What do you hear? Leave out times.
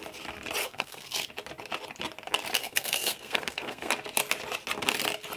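Fingers and nails scraping, tapping and pressing on a cardboard advent calendar, working a perforated door loose and tearing it open: a dense run of small clicks and scratchy rustles.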